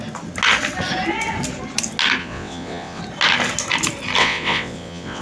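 Roasted peanuts rattling and rustling in a plastic bowl as hands rub off their skins and pick them out, with several short, sharp clatters.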